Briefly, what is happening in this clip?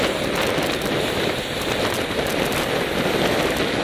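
Wind buffeting the microphone of a camera on a moving road bicycle: a steady rushing noise, thick with constant crackles and pops.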